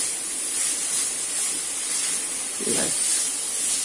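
Chopped vegetables (onion, carrot, capsicum, beans) sizzling in hot oil in a kadhai while they are stirred with a wooden spatula: a steady frying hiss as they sauté.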